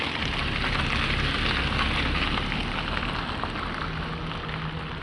Sound effects > Vehicles
vw touran
Sound of a combustion engine car passing, captured in a parking lot in Hervanta in December. Captured with the built-in microphone of the OnePlus Nord 4.
Car, field-recording, Tampere